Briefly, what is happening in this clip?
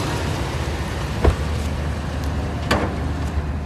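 The 2006 Toyota Sequoia's 4.7-litre V8 idling with a steady low hum, waiting to climb onto a recovery board. A few sharp knocks.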